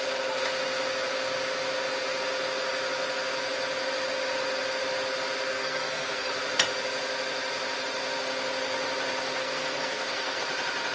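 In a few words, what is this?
milling machine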